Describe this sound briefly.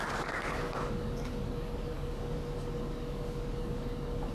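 Audience applauding in a large hall.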